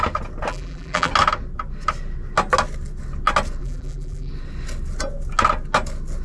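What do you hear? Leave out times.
Items being handled and stowed in a truck cab's storage compartments: many short clicks, knocks and rattles of plastic and metal objects, with rustling, over a steady low hum.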